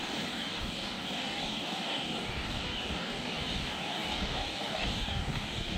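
Sea surf breaking and washing up the beach, with wind rumbling on the microphone.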